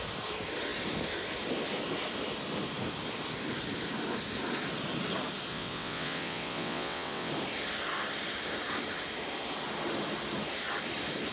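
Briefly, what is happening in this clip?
Pressure washer lance spraying a jet of water over a motorcycle to rinse it, a steady loud hiss of spray.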